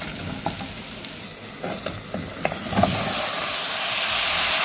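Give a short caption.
Food frying and sizzling in a steel pot on a stove, with a wooden spatula stirring and scraping.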